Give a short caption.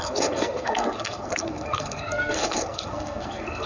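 Wet, close-up eating sounds: chewing and lip-smacking on a mouthful of mutton curry and rice, mixed with squelches and sharp clicks from fingers kneading the oily curry and rice on a paper plate.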